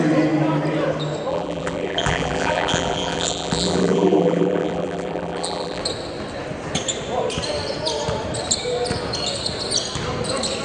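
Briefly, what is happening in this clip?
Basketball gym ambience.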